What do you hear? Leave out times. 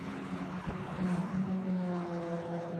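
Classic cars accelerating along a racetrack straight, their engines climbing in pitch and dropping back as they shift up through the gears, one after another.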